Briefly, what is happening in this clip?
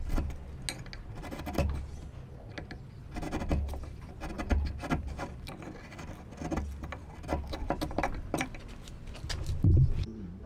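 Wood chisel paring out a dovetail socket in hardwood by hand: irregular scraping and crackling as wood fibres split away in chips.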